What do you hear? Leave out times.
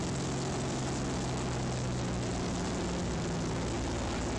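A 1968 Camaro SS drag car's V8 running hard on a chassis dynamometer, very loud.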